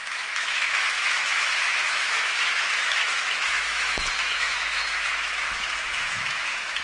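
Audience applauding at the end of a talk, the clapping rising quickly at the start, holding steady and easing off slightly near the end. A single sharp click about four seconds in.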